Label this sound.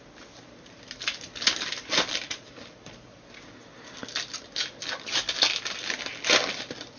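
card pack wrapper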